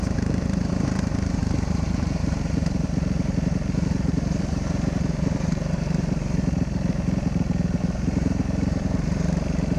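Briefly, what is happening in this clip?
Dirt bike engine running steadily as the bike rides along, picked up from the rider's helmet.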